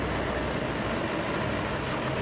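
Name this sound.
fire truck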